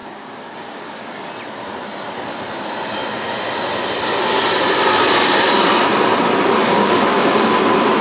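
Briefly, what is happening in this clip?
A Tobu 100-series Spacia limited express electric train passes.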